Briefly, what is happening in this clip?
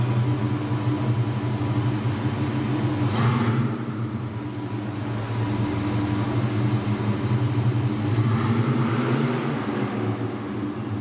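1969 Oldsmobile 88's V8 engine running at idle.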